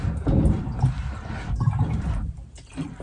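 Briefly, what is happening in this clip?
Water splashing and dripping from a water-filled whole-house filter housing as the blue sump is twisted loose by hand.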